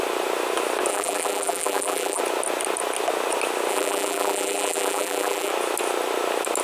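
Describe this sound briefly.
Computer keyboard typing.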